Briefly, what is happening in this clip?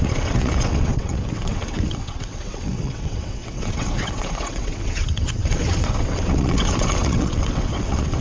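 Mountain bike descending a dirt and gravel trail: wind buffeting a rider-carried camera's microphone, with tyres rolling over dirt and the bike rattling over bumps, rising and falling in loudness with speed.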